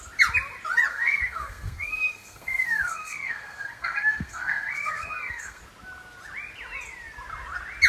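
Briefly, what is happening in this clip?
Dawn chorus of many birds calling at once, with overlapping whistled notes that slide up and down.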